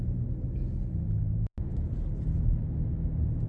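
Car engine and road noise heard from inside the moving car, a steady low rumble that cuts out for an instant about halfway through.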